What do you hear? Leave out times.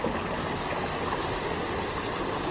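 Steady rushing outdoor noise by a canal's water, with no clear motor.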